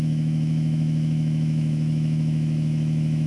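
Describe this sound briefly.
Hyundai Azera V6 with a custom exhaust idling after a cold start, a steady low note from the tailpipes.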